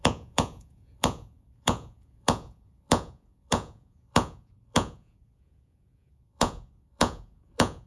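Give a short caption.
Hammer striking a steel chisel set into a dolomite boulder to split it.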